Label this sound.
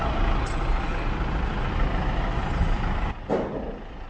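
truck engine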